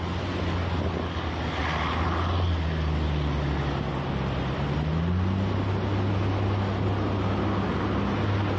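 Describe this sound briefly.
Amphibious combat vehicle's engine droning steadily as it drives into the surf, over the rush of waves and spray.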